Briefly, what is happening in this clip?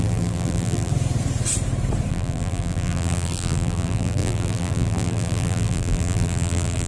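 Steady engine drone with road and wind noise, heard while riding along behind a loaded sand truck.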